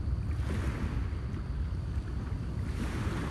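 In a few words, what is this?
waves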